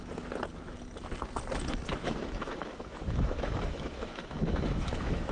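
Irregular clicks and crunches of movement over rough ground, over a low steady rumble.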